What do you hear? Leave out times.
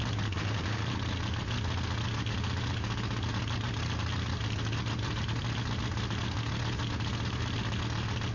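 Drag-race Camaro's engine running at a steady, loud idle on its first start-up, with no revving.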